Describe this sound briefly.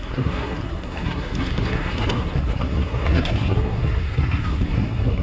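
Wind buffeting the microphone of a mountain bike's camera as the bike rolls at speed down a dirt trail, with the rumble of the tyres on dirt.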